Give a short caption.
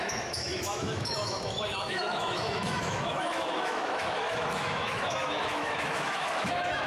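Futsal game in a large indoor sports hall: players and spectators shouting over each other while the ball is kicked and bounces on the wooden court, with many short sharp sounds throughout.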